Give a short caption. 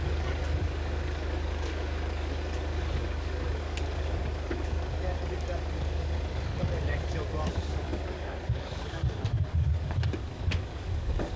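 Mercedes-Benz V-Class van idling with a steady low hum.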